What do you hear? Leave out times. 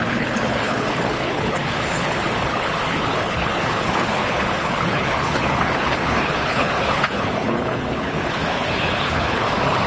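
Heavy trucks driving slowly past with a steady engine and exhaust rumble.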